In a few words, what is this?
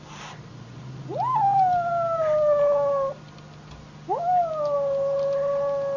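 kitten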